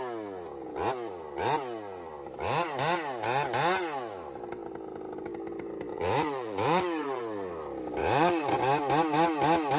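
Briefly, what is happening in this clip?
Two-stroke gas chainsaw cutting logs into firewood, revving up and down in quick bursts over and over.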